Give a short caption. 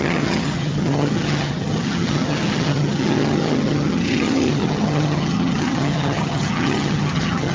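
Rock bouncer buggy's engine revving hard as it climbs a steep dirt hill, its pitch rising and falling over and over as the throttle is worked.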